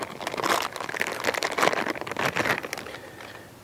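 Rustling and crinkling of packaging as a camera is handled and lifted out of its small carrying case, with scattered clicks and knocks, quieter toward the end.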